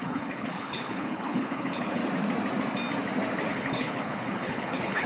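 A train running, a steady low rumble, with a short high ding repeating about once a second.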